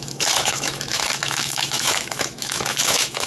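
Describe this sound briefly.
Plastic foil wrapper of a Panini Threads basketball card pack being torn open and crinkled by hand.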